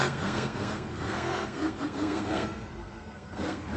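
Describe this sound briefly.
El Toro Loco monster truck's supercharged V8 engine revving hard through a freestyle run, its pitch sweeping up and down again and again.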